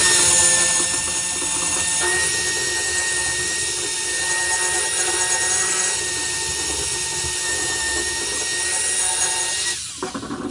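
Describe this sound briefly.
Corded electric drill running a small wire brush against the rusty vise body, scouring off rust with a steady whine. It runs in three long stretches with brief stops between them.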